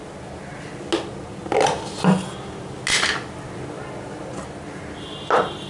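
Light clicks and knocks of kitchen utensils and containers being handled, about five separate ones spread over a few seconds.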